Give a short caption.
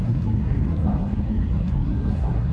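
Steady low rumble of cabin noise inside an Airbus A319 airliner on descent: engine and airflow noise heard through the fuselage.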